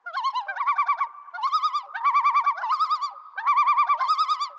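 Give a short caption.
A bird calling.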